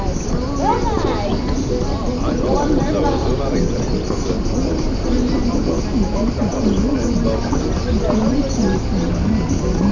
Bosco, Perugia, Italien - relais s. clemente
relais s. clemente
Perugia PG, Italy, 15 July 2015